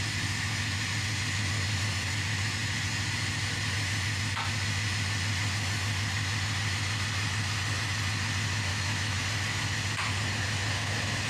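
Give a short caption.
Glassblowing bench torch burning with a steady hiss over a constant low hum.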